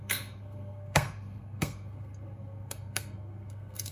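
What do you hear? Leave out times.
Eggs cracked one after another into a glass bowl, a scatter of sharp clicks and taps of shell on glass.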